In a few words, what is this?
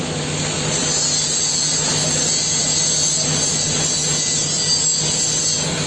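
welding arc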